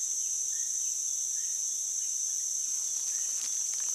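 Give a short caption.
Steady high-pitched chorus of forest insects.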